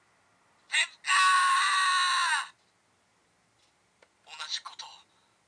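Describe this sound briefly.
Recorded lines in the voice of Kamen Rider Ryuki's hero, played through the CSM V Buckle's small built-in speaker and sounding thin and tinny.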